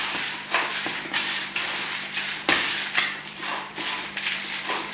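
Hands mixing damp seed starter mix (peat moss, perlite and vermiculite) in a plastic bucket: repeated rustling, scraping strokes, about two a second, as the water is worked into the soil.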